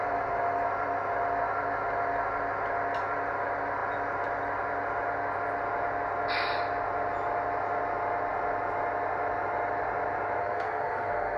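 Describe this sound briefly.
H0-scale model freight train rolling along the track, a steady running noise with a thin steady whine.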